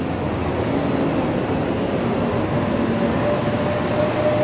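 Steady roar of city street traffic, with a faint whine slowly rising in pitch in the second half.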